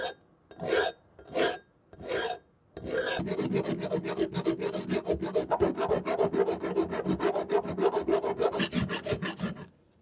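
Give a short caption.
Round hand file rasping over cast-iron bench vise parts in rapid back-and-forth strokes.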